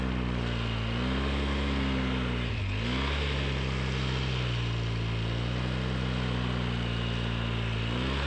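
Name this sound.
ATV engine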